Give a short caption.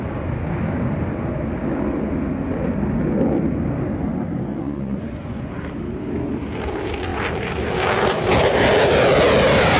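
Military fighter jets taking off and climbing out.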